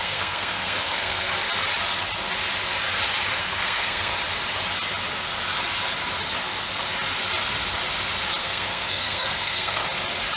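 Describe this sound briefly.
Sliced ridge gourd frying in hot oil in a nonstick pan, a steady sizzling hiss, as a silicone spatula stirs the slices through the spices.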